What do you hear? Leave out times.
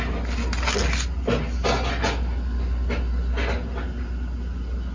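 Plastic CD jewel cases being handled and moved against a wooden table.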